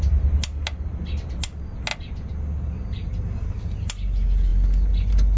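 Sharp clicks from a Scania truck's ABS solenoid modulator valves as they are triggered in a test, several of them at uneven intervals. Under them runs a steady low rumble that gets louder about three and a half seconds in.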